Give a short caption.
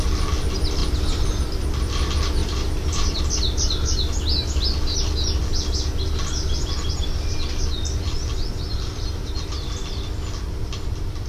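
Small birds singing in quick, repeated chirping trills over a steady low background rumble.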